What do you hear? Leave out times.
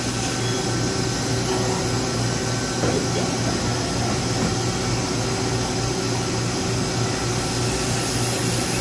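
1991 Mazak Super Quick Turn 15MS CNC lathe running a cutting cycle: a steady hum and whine from the spindle and drives, with the hiss of cutting and coolant.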